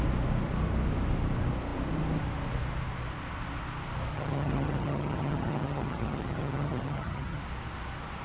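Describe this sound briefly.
Busy city street traffic: cars running and idling close by, a continuous rushing noise over a steady low engine hum that swells and eases as vehicles pass.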